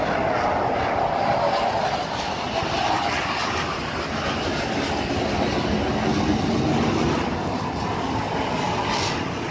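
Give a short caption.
Jet engine noise from a low-flying F/A-18 Hornet fighter jet passing over, a loud, steady rushing roar whose droning pitch wavers slightly.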